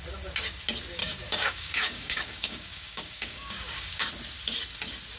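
A spatula scrapes and taps against a wok in quick, irregular strokes, stirring onion, garlic and ginger that sizzle in hot oil.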